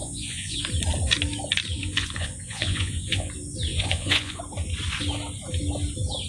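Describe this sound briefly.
Birds chirping over a steady high-pitched hiss, with a few sharp knocks and scrapes of a long-handled scraper on a dirt yard as cow dung is gathered up.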